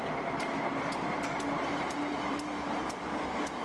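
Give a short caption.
Diesel locomotives passing close by.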